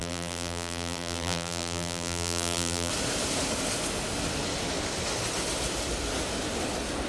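Freight train rolling past, a steady, loud noise of steel wheels running on the rails.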